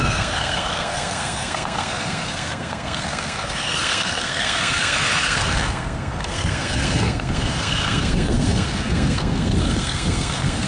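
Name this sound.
RC car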